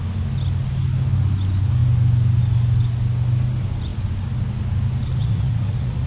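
A steady low mechanical hum, like a motor or engine running, holding the same pitch throughout, with a few faint high ticks.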